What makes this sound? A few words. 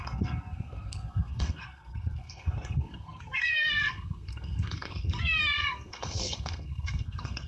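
cat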